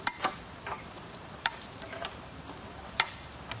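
A few sharp, separate knocks or clicks, four of them spaced irregularly, over a steady outdoor hiss.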